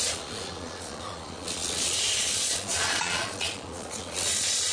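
Sharp breaths hissed in and out through the mouth, about four of them, against the burn of extra-spicy Samyang ramen; near the end, noodles are slurped.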